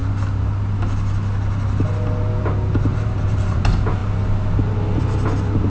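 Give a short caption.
Stylus nib scratching and tapping on a pen display's screen as sketch strokes are drawn, over a steady low hum.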